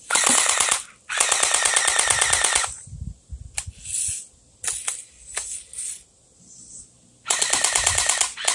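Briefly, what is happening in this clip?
Electric airsoft Uzi firing on full auto.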